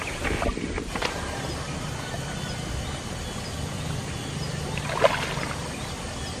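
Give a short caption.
Footsteps wading through a muddy, waterlogged rice paddy: boots squelching and splashing in deep mud at irregular intervals.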